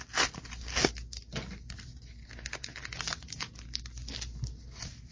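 Foil trading-card booster pack wrappers crinkling and rustling in irregular crackles as the packs are handled and pulled out of their cardboard sleeves, a few sharper crackles standing out.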